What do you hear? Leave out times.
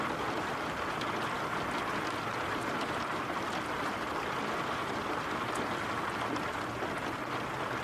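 Steady rain falling: an even hiss of rain with scattered faint drop ticks.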